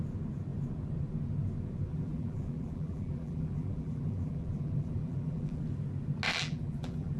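A single sharp clink of a small hard object about six seconds in, followed by a fainter click, over a steady low room hum.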